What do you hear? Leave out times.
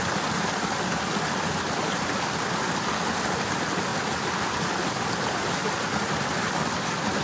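Partly frozen river running under and past its ice: a steady, even rush of flowing water that does not change.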